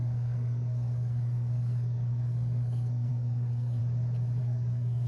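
A steady low hum with a faint hiss above it, unchanging throughout.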